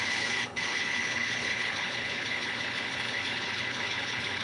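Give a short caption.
N-scale model diesel locomotive's sound decoder playing a diesel engine sound through its small speaker as the locomotive pulls forward.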